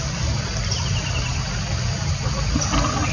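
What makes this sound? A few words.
insect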